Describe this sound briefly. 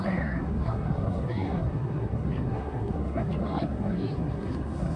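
Steady, loud low rumble of airliner cabin noise.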